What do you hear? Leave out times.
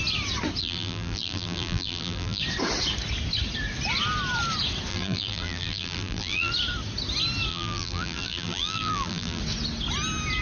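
Several young kittens mewing over and over, short high mews that rise and fall, one after another.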